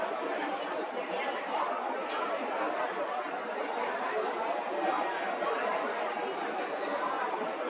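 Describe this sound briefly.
Baseball stadium crowd chatter: many spectators talking at once in a steady murmur, with no single voice standing out.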